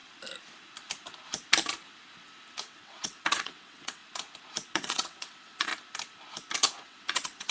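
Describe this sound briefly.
Fingerboard with Black River trucks being popped and landed again and again on a hard surface.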